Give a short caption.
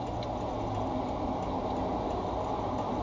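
Steady rumble of interstate highway traffic passing in dense, slow-moving lanes, heard from inside a car stopped on the shoulder.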